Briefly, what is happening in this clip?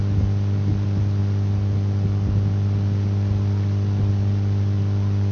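Steady electrical mains hum with background hiss, picked up by the recording, with a few faint ticks.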